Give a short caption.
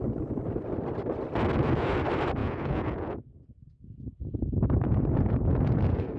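Wind buffeting the microphone in loud gusts.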